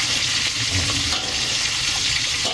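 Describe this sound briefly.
Coconut milk boiling hard in a stainless steel pot, with a spoon stirring through it: a steady bubbling hiss.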